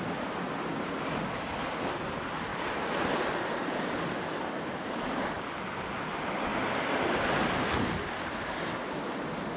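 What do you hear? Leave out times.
Whitewater rapids rushing and splashing around a kayak, with wind buffeting the microphone.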